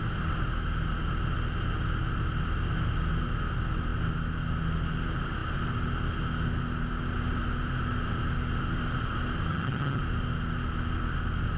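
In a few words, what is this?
light aircraft engine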